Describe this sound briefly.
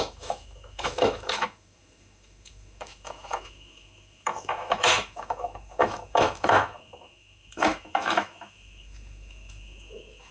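Hand work on an electric scooter's battery compartment: scattered sharp clicks, taps and rattles of hard plastic and small metal parts, coming in clusters, as a cable connector is pried loose and the battery pack's corner screws are undone with a hand screwdriver.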